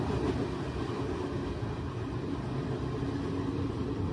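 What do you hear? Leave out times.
Garib Rath Express passenger train running at speed, heard from an open coach doorway: a loud steady rumble of wheels on track mixed with wind rushing over the microphone.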